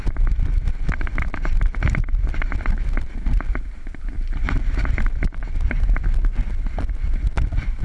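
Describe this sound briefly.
Muffled wind buffeting and rumble on a moving action camera, with many irregular knocks and bumps as it is carried at a run over rough dirt ground.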